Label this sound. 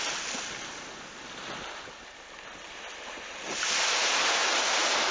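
wind and waves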